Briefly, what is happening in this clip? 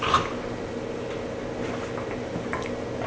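A dog pawing and nosing at a cat in a fabric pet bed on a hardwood floor: a few scattered light clicks and clinks.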